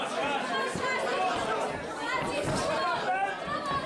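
Boxing-match spectators talking and calling out, many voices overlapping in a busy, steady chatter.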